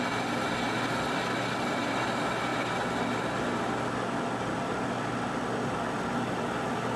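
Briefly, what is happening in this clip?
Kearney & Trecker horizontal milling machine face milling cast iron with a 3.5-inch high-speed steel shell mill: a steady, dense cutting noise with several steady tones over the machine's running.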